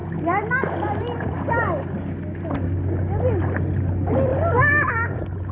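Children splashing in a swimming pool, their high voices calling out several times, loudest about four and a half seconds in, over a steady low hum.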